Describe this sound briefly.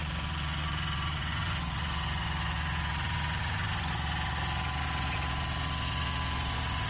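Mini skid steer's two-cylinder Koop diesel engine running steadily.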